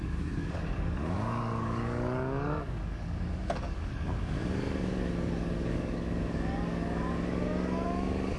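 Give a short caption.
Sport motorcycle engine pulling away and accelerating.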